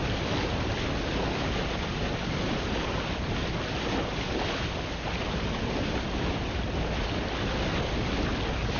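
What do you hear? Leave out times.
Steady rush of water as a powerboat's bow cuts through the sea and throws up its bow wave, mixed with wind buffeting the microphone.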